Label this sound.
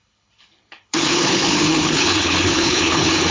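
blender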